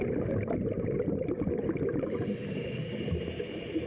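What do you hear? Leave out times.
Scuba diver breathing through a regulator underwater.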